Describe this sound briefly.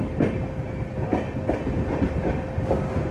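Passenger train running, heard from its open door: wheels clacking over rail joints and points.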